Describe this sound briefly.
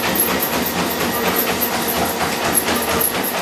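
Spirit Fitness treadmill running with a steady hum and hiss, the dog's paws tapping in a quick, even rhythm on the moving belt.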